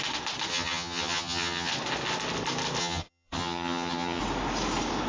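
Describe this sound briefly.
Charcoal forge fire crackling with many sharp pops as sparks fly from the coals.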